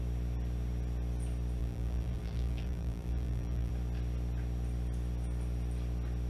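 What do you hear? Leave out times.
Steady electrical mains-type hum, a low drone with a stack of overtones, unchanging throughout. A few faint ticks sound over it.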